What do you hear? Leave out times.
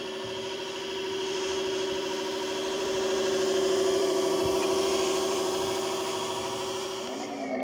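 Sampled semi-truck diesel engine sound played through the RC truck's onboard speaker by its ESP32 sound controller.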